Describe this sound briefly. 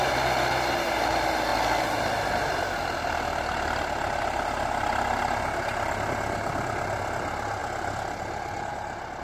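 Steady machine running noise: a low engine hum under a high whine.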